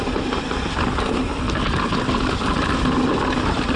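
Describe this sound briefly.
Mountain bike riding down a rough dirt trail: steady tyre noise on the ground, with constant small clicks and rattles from the chain and frame over the bumps.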